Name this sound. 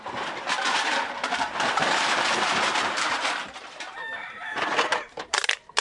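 aluminum cans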